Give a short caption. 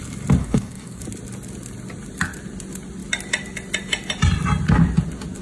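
Pancake batter sizzling in hot oil in a nonstick frying pan.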